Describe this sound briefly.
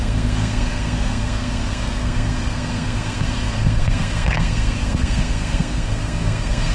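A boat's engine running steadily under way, a low even drone.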